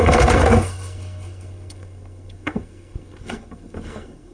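A partly disassembled Brother LB5000S sewing machine being turned over and handled: one loud clatter of its metal frame and plastic parts about half a second in, a low hum that fades over the next two seconds, then a few small knocks.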